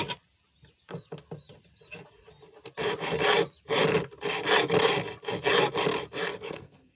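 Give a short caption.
Bow hacksaw cutting a steel spear-gun rod by hand, with back-and-forth scraping strokes.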